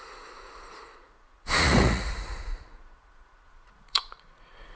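A man's long sigh breathed out close into a handheld microphone, loudest about one and a half seconds in and trailing off, after a softer intake of breath. A brief click follows near the end.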